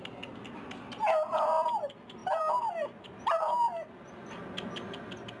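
A dog howling with its head raised: three short, wavering calls one after another.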